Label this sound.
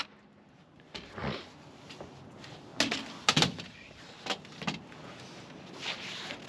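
nail gun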